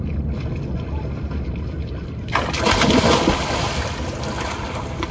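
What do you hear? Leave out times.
Sea water sloshing.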